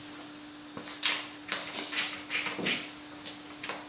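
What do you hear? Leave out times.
Bolt being tightened through a wooden rubbing strake into a boat hull.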